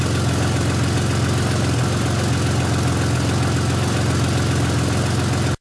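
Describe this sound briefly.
Honda CBX's air-cooled inline-six engine, its cylinder head freshly rebuilt, idling steadily.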